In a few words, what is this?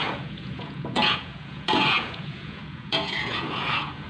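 spatula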